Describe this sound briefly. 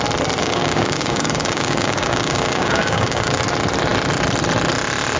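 Steady engine-like running from radio-controlled model fishing boats under way on the water, with people's voices faintly in the background.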